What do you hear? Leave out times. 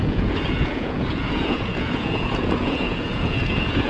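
Electric mountain bike ridden over a dirt singletrack: tyre noise and the bike rattling and knocking over rough ground, with a steady high whine from the pedal-assist motor that comes and goes in long stretches.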